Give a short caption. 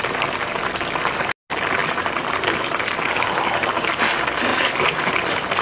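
Kimchi jjigae bubbling at a steady boil in a pot on a tabletop burner.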